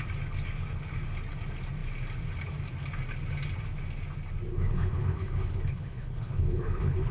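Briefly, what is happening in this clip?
Water sloshing and churning inside a Samsung high-efficiency top-load washer's tub as the load is washed.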